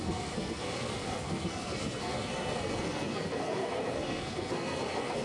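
Freight train's container flat wagons rolling past at speed, a steady loud rumble with wheels clacking over rail joints. A level crossing alarm rings repeatedly behind it.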